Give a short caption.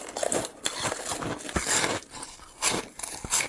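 Freezer frost being bitten and chewed and scraped out of a plastic tub with the fingers.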